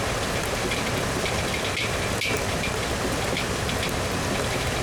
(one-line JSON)
{"title": "Asker, Norway, rain on metal", "date": "2013-08-12 15:15:00", "latitude": "59.87", "longitude": "10.50", "altitude": "26", "timezone": "Europe/Oslo"}